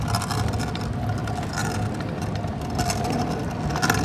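Kick scooter rolling on an asphalt road: a faint steady wheel hum over a low rumble, with a short scuff or knock about once a second.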